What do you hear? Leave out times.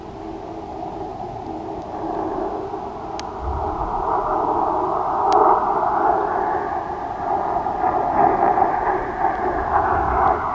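Air rushing over a camera's enclosed housing on a weather-balloon payload, heard muffled.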